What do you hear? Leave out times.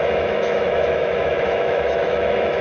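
RC model excavator's hydraulic pump running with a steady mechanical whine as the arm and bucket are worked. A few faint clicks come through now and then.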